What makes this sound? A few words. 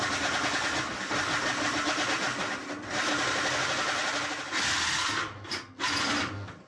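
hole saw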